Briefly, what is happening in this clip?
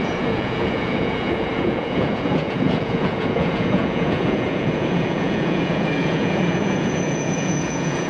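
A freight train of bogie tank wagons rolling past at speed behind a Class 60 diesel locomotive. The wheels on the rails make a steady, continuous rumble.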